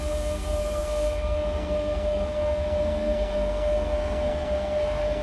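Tram standing at a station platform: a steady electric hum holding one constant high tone over a heavy low rumble. A high hiss drops out about one and a half seconds in.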